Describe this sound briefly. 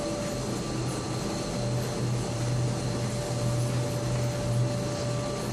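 Aluminium-chip conveying and drying machinery running steadily: a constant low hum with a thin steady whine above it over a noisy mechanical rumble.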